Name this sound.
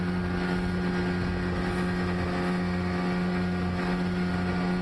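outboard motor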